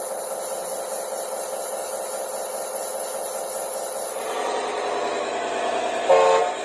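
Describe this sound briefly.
Sound module of a radio-controlled Fendt 1050 tractor model giving a steady simulated engine sound.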